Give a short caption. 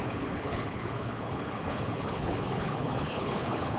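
KiHa 40 diesel railcar braking into the station.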